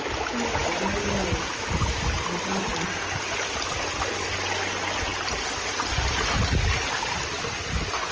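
Water running and trickling steadily around a sandbag-walled rock pool.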